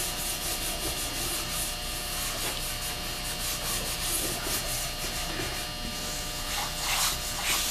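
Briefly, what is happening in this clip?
A hand rubbing a wet oil finish, Tru-Oil mixed with pore filler, into a walnut gunstock.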